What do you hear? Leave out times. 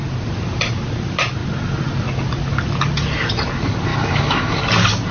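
A person eating ramen noodles close to the microphone: chewing and biting, with a few sharp clicks of a utensil against the bowl.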